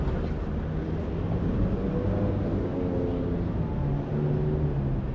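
City street ambience: steady traffic noise with a few low, held hums.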